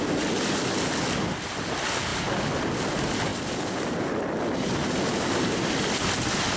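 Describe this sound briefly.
Wind buffeting the microphone over the rush of sea water along the bow of a sailing yacht under way.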